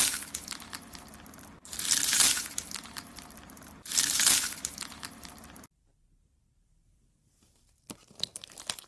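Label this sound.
slime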